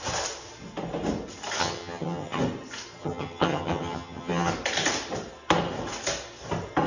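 Old lauan plywood underlayment with linoleum attached being pried and split up off the subfloor with a long-handled floor scraper: a run of sharp cracks and knocks, one to two a second, with the scrape of the blade between them.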